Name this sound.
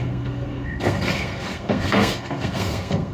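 scraping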